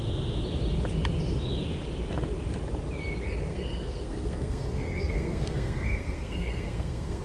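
Forest birds calling faintly with short high chirps over a steady low rumble, with a few sharp clicks.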